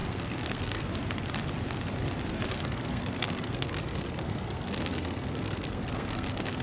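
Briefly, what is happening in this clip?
Steady outdoor city ambience in falling snow: a constant low rumble with a fine crackling noise over it.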